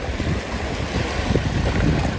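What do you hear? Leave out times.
Small waves washing in shallow water.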